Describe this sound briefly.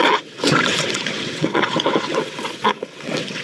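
Water splashing, sloshing and dripping right against a camera on an inflatable foil wing, in uneven bursts as the rider thrashes in the water and climbs back onto the board. The sound cuts out completely for a moment several times.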